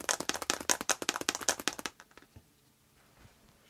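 A strong magnet knocking back and forth inside a plastic 35 mm film can wound with copper wire, as the can is shaken hard by hand in a quick run of sharp clicks. The shaking stops about two seconds in. Each stroke of the magnet through the coil induces a current that lights an LED.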